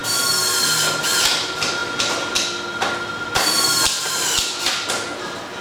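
Dauphin office swivel chair being sat in, leaned back and pushed aside on its casters: a series of short scraping and squeaking noises from its mechanism and casters.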